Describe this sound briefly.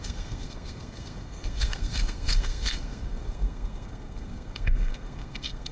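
Scattered light scuffs, scrapes and clicks from an angler moving about on asphalt and handling gear close to a body-mounted camera.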